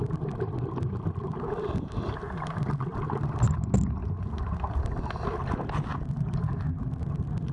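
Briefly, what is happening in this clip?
Muffled underwater rumble of moving water heard through a camera's waterproof housing.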